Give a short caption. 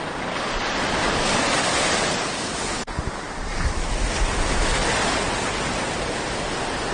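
Ocean waves lapping and washing on the shore.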